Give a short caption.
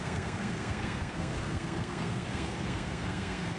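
A 4x4 SUV's engine running hard at high, fairly steady revs under load.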